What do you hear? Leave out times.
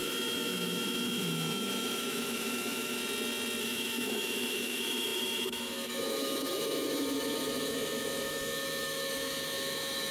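Electric router motor running at a steady speed with a whine, driving a belt-driven kart water pump, with water pouring from the pump's outlet hose into a bucket.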